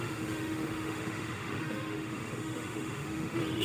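Steady engine hum, a motor running at an even pitch, with a short high-pitched sound near the end.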